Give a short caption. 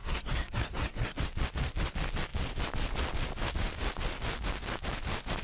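ASMR 'helicopter' trigger.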